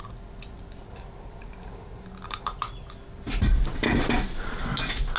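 Clear plastic dental aligner being pressed onto the upper teeth by finger, clicking and snapping against the teeth along with wet mouth sounds. A few faint clicks come first, then a louder run of clicks in the second half. The upper tray is not yet fully seated.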